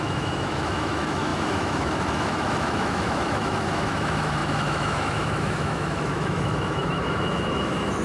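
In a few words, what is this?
train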